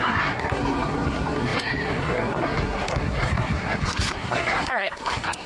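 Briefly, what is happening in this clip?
Indistinct voices over hurried footsteps and camera handling noise.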